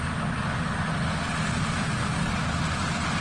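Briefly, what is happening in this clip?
Diesel locomotive on a sugar cane tramway hauling empty cane bins, its engine running steadily and growing louder as it comes close.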